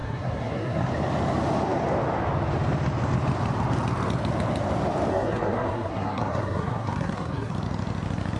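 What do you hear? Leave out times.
Heavy trucks driving past one after another, led by Scania R580 V8 tractor units.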